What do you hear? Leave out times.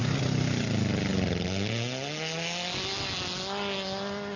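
Rally car engines revving hard through the gears as the cars drive through a shallow river ford, the pitch climbing and dropping again with each gear change, over water splashing.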